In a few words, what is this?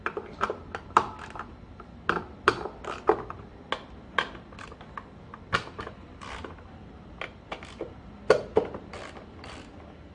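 socket wrench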